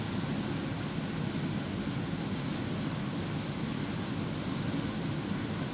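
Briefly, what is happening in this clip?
Steady, low rushing of a waterfall pouring into a rocky pool, with the churning water close by.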